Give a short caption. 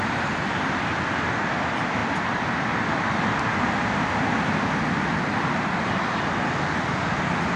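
Steady road traffic noise: a continuous hum of cars on a busy city road, with no single event standing out.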